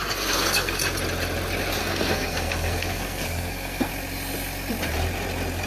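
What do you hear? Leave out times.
Diesel engine of heavy earthmoving equipment running continuously, swelling several times under load, with a few sharp knocks.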